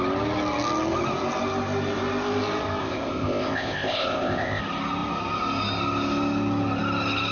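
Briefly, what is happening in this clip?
Car tyres squealing continuously, the pitch wavering up and down, over the sound of a running engine.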